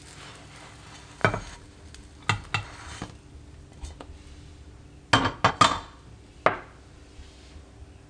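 Kitchen utensils clinking and scraping against a frying pan and a ceramic plate as a cooked bread omelette is moved out of the pan onto the plate. Single sharp clinks come about one and a half seconds in and then a few more, with a quick run of four clatters around six seconds in.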